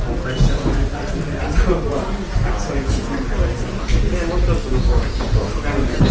veranda, Ryoanji garden, Kyoto - six red silent buckets
gardens sonority
wooden floor